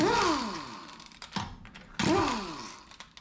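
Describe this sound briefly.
Impact gun spinning loose wheel nuts off a car's alloy wheel in several short bursts with a hiss, the longer bursts falling in pitch as they die away. The nuts are already cracked loose.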